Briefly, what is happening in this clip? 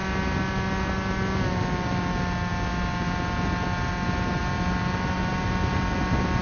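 Electric motor and pusher propeller of a Bixler foam RC plane whining steadily in flight, recorded onboard over a rush of wind noise.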